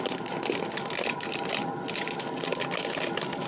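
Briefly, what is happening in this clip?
A plastic M&M's candy bag crinkling in the hands as its top is folded and rolled shut: a continuous run of irregular crackles.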